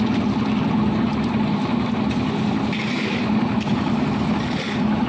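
Engine of a wheeled lift-attachment concrete mixer running steadily while the drum turns, mixing concrete, with a brief rushing noise about two and a half seconds in.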